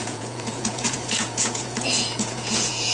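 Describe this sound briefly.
Scattered small clicks and short papery rustles as paper picture cutouts are handled and shifted about in a cardboard puppet theatre, over a steady low hum.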